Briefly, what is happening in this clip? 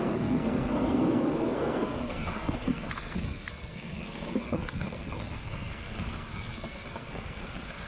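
Mountain bike rolling down a dirt singletrack: a steady rumble of tyres and wind on the microphone, with frequent short clicks and rattles from the bike over bumps.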